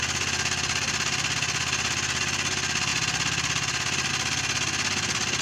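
A small engine running steadily at an unchanging speed, with a fast, even beat.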